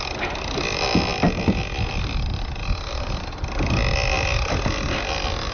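Big-game fishing reel whirring in two stretches, about half a second in and again about three and a half seconds in, with a few sharp clicks, while the rod is loaded by a hooked striped marlin. Wind buffets the microphone and water washes against the hull underneath.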